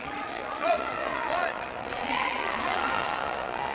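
Basketballs bouncing on a gym's hardwood floor, scattered irregular thuds, under a babble of players' voices in the gym.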